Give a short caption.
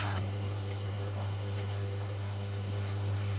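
Liquor poured from a bottle into a pot of hot water.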